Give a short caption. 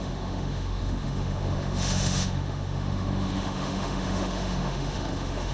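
A boat's outboard motor running steadily, with water rushing past the hull and a few brief hissing splashes now and then.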